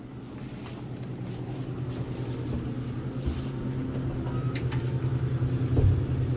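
Elevator car in motion: a steady low hum that grows gradually louder, with a couple of soft low knocks.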